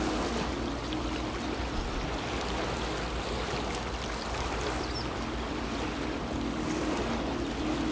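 Steady seaside ambience: a constant wash of waves and wind, with a low steady hum that fades in the middle and returns near the end.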